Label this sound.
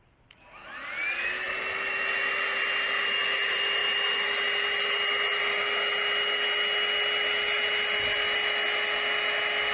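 hair dryer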